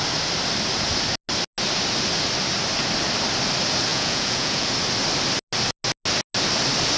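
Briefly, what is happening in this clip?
Hurricane wind and driving rain making a loud, steady noise. The sound cuts out for an instant about a dozen times.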